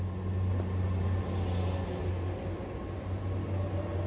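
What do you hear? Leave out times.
GWR Class 800 bi-mode train pulling out on its underfloor diesel engines.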